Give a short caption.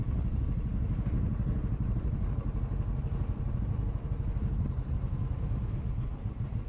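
Royal Enfield Thunderbird's single-cylinder engine running under way, heard from the bike itself.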